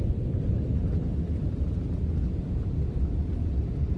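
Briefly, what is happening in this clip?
PDQ SurfLine automatic car wash machinery running over the car, heard from inside the cabin as a loud, steady low rumble and rush.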